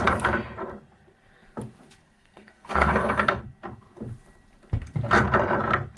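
Three short bursts of grinding and scraping as pliers grip and turn a leaking threaded brass elbow on a copper water pipe to tighten the joint.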